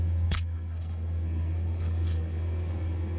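Steady low hum, with a single sharp tap under half a second in and brief soft rustles around one and a half seconds in.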